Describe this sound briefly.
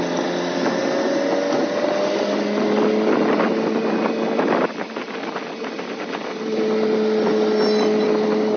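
Auto-rickshaw engine running under way, heard from inside the open cabin with road and wind noise.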